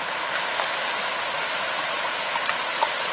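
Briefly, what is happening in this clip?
Coffee being poured from a small aluminium pot into plastic cups, with a few light clicks of the pot against the cups, over a steady hiss.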